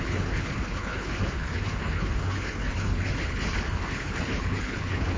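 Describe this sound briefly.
Passenger train running along the line, heard from inside the carriage: a steady rumble and rushing noise with wheels clicking over the rail joints now and then.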